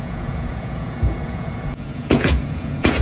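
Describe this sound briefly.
A knife chopping on a cutting board.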